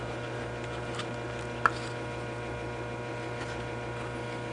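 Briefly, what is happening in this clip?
Steady electrical mains hum in a small room.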